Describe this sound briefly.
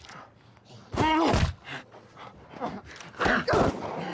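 Hand-to-hand struggle with a zombie.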